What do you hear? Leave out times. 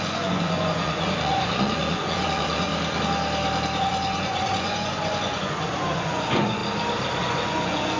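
Case 430 tractor engine running steadily.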